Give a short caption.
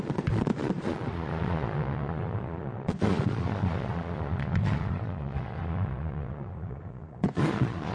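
Fireworks display.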